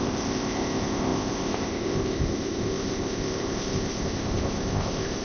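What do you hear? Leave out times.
Johnson 115 outboard motor running at speed under load, towing two tubes.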